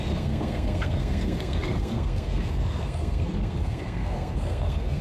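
Steady low rumble of an airport terminal concourse, heard from a moving walkway.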